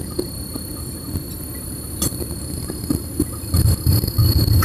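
Close-up eating sounds from a man chewing a breakfast of rice and fried food: scattered wet mouth clicks, then a run of louder low thumps in the last two seconds as he takes food from the table by hand. A faint, steady high-pitched whine sits underneath throughout.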